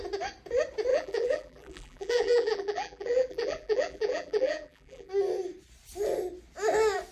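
Baby laughing in rapid runs of belly laughs, then breaking into a few separate longer, higher squeals of laughter in the last few seconds.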